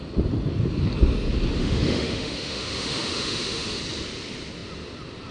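Rough sea waves breaking against a sea wall and throwing spray over the promenade, with wind buffeting the microphone. A low rumble in the first two seconds gives way to a hiss of spray and surf, loudest about three seconds in, that then fades.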